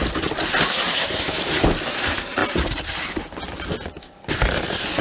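Cardboard shipping box being opened by hand: the flaps and a cardboard insert scraping and rustling against each other, with small knocks, louder about a second in and again near the end.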